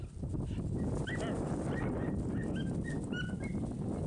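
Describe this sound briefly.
Small Basenji-mix dog whining and yipping excitedly in many short, high-pitched calls as it chases a training lure, over a steady low rumble.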